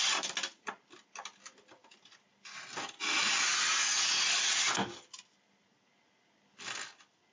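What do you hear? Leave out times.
A freshly sharpened ZDP-189 steel chef's knife slices through a standing curl of paper in a paper-cutting sharpness test.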